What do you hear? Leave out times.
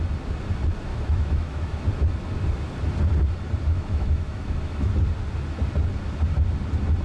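Cabin noise inside a moving Jaguar I-Pace electric car: a steady low rumble of tyres and road.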